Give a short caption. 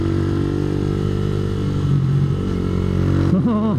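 Yamaha YZF-R15 v2's 150cc single-cylinder four-stroke engine, fitted with a YRD full exhaust, running under load through a run of corners.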